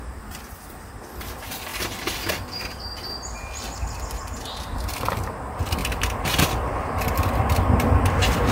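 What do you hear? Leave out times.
Scissors cutting through a paper template: repeated soft snips with paper rustling.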